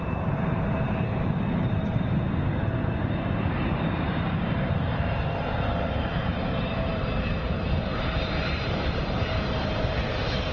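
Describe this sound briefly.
Boeing 777-300ER's GE90 turbofans on final approach, passing close overhead: a steady jet roar with a deep rumble and whining fan tones that slowly fall in pitch.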